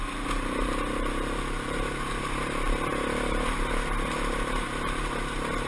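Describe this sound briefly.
Dirt bike engine running as it climbs a rocky trail, its pitch rising and falling with the throttle.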